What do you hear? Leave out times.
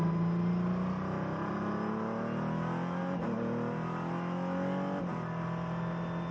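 Race car engine heard from inside the cockpit at speed, its note climbing again and again as the car accelerates.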